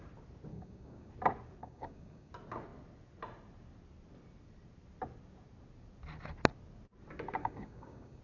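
Wrench working the nuts near the front axle of an LML Vespa NV's front hub as they are loosened: scattered light metallic clicks and ticks, with a sharper click about six and a half seconds in.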